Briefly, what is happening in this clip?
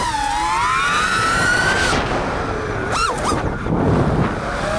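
Brushless motors of a 4-inch FPV freestyle quadcopter whining. The pitch sweeps up and down with the throttle again and again, and the sound drops out briefly a few times.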